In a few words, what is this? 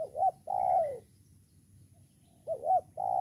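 dove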